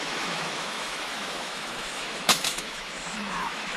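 Steady hiss of surf and wind on a shingle beach, with a sharp knock and a couple of quick taps about two and a half seconds in and another knock near the end: a knife striking the driftwood log used as a chopping board while red onion is cut.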